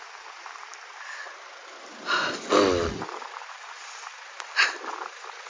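Steady hiss of strong wind blowing through a heavy snowfall. About two and a half seconds in comes a brief voice sound with a deep rumble of wind buffeting the microphone, and a short tick follows about two seconds later.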